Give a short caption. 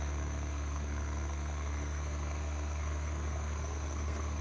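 M35A2 deuce-and-a-half's multifuel turbocharged inline-six diesel running steadily as the truck pushes through deep floodwater, heard from the cab as a constant deep drone with a thin high whine over it.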